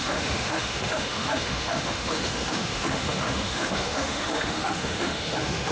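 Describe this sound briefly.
Steam engine of the Beyer Peacock narrow-gauge tank engine 'The Earl' starting a train.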